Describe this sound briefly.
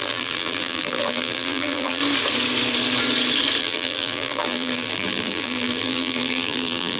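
Sliced onions sizzling steadily as they fry in hot oil in a pot, stirred with a spatula, with a few light clicks of the spatula against the pan.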